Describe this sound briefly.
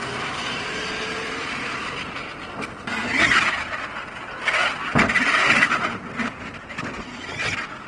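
Radio-controlled monster truck running on a dirt track, its motor and tyres throwing dirt.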